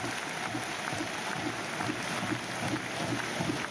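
Arena crowd between points: a steady hubbub of many people talking at once, with no single voice standing out.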